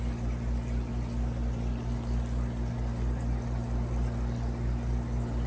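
Aquarium water circulation: a steady trickle of moving water over a low, even hum.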